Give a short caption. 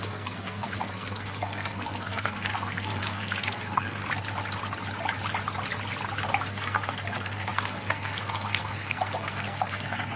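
Backwash flush water from a water filter tank pouring out of a PVC drain pipe and splashing onto a tiled floor.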